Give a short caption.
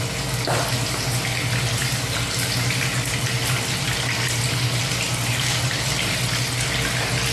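Breaded chicken pieces deep-frying in hot oil in a pan: a steady sizzle with scattered small crackles, over a constant low hum.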